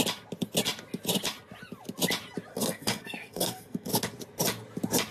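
Kitchen knife slicing a raw lotus root into thin rounds on a plastic cutting board: a crisp chop through the root and tap on the board about twice a second, in a steady rhythm.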